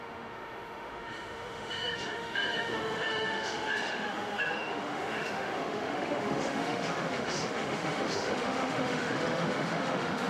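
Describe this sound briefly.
Electric passenger trains running past on the main-line tracks: a continuous loud rumble and rush of steel wheels on rail.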